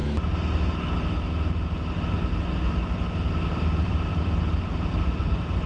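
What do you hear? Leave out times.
Cessna 172P's four-cylinder Lycoming engine and propeller droning steadily in flight, heard inside the cabin.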